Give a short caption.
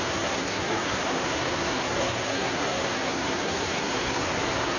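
Glacier-fed mountain torrent rushing over boulders.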